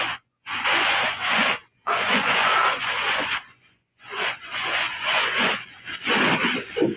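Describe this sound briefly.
Thin plastic carrier bag crinkling and rustling as hands rummage in it and work its top, in irregular bursts with a few brief pauses.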